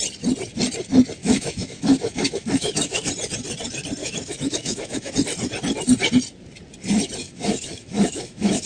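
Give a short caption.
Scattered knocks and clicks as the whetstone and knife clamp are handled.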